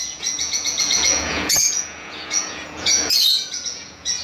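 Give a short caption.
Lovebirds chirping and calling shrilly, short sharp calls following one another in quick succession.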